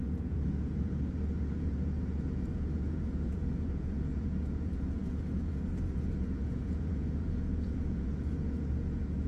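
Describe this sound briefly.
Steady low rumble of cabin noise inside a Boeing 787-9 airliner taxiing on the ground, its engines at idle, with a steady low hum underneath.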